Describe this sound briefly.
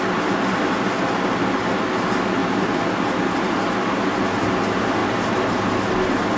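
Steady room noise: an even hiss like a fan or air handling, with a faint low hum underneath and no distinct events.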